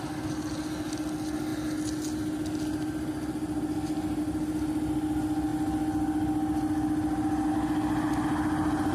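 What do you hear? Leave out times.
Norfolk Southern diesel-electric locomotives idling at a standstill: a steady drone with a humming tone that slowly grows louder.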